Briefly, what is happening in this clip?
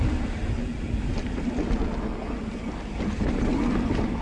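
Mountain bike rolling down a dirt trail: tyres rumbling over the ground and the bike rattling and clicking over bumps, with wind buffeting the microphone in gusts.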